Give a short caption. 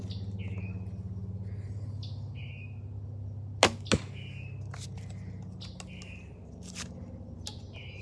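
A traditional bow shooting an arrow.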